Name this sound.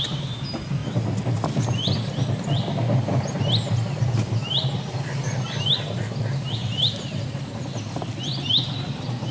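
grinding stone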